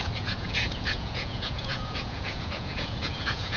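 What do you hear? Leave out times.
A dog panting quickly and steadily, over a low steady hum.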